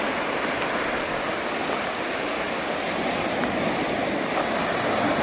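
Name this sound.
ocean waves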